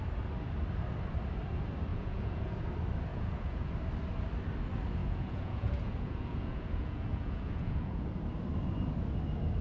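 Steady low rumble of outdoor urban background noise picked up while walking.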